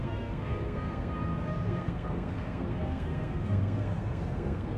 There are lots of boats on Rasinovo waterfront. Once in the evening I walked around and one boat just sailed away. It was like a movie scene. The boat band started to play, it was already past the sunset and one of the last warm days. The boat was almost empty. Just a few bored men in suits, the wind in their hair. The moment just before the boat blare is magic.
18 September 2009